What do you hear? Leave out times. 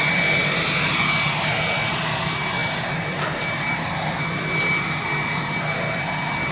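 Ridgid wet/dry shop vacuum running steadily, its motor giving a steady high whine.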